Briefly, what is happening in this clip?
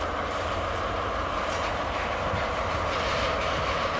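Departing freight train hauled by diesel locomotives BB 75448 and BB 67471, its empty wagons rolling past in a steady rumble with wheels clacking over the rail joints.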